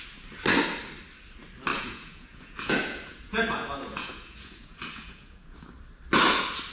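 Sharp pops of a plastic pickleball against paddles and the court, echoing in an indoor hall: a few spaced hits, then a quick run of several near the end as a rally gets going.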